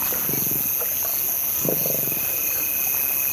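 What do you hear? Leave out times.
Steady chorus of night crickets.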